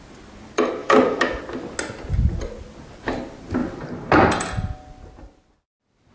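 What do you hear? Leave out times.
Brass barb fitting being handled and worked in a machine vise: sharp metal clicks and knocks.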